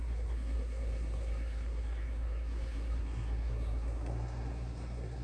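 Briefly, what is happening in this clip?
Diesel engine of a Sumitomo SH long-reach excavator running steadily with its hydraulics working the boom and bucket.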